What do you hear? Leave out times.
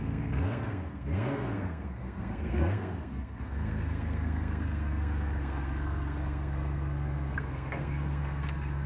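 Lifted Jeep LJ's engine running as the Jeep is driven off a trailer.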